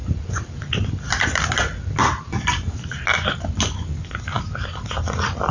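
Irregular small clicks and rustles of toys being handled, with plastic tapping and fabric rubbing, and one sharper click about two seconds in.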